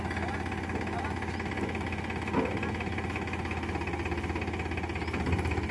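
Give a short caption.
Powertrac Euro 50 tractor's diesel engine running steadily at low speed, with an even low hum and pulse.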